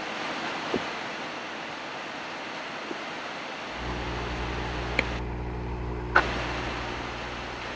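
Steady hiss of aerated nutrient solution bubbling and trickling into a hydroponic seedling tray from an air-stone airlift tube. A low steady hum joins about halfway through, with a few faint clicks.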